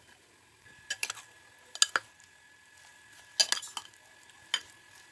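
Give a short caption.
Metal kitchen utensils, a wire whisk among them, clinking and knocking against a glass mixing bowl about a dozen times at irregular intervals, over a faint steady hum.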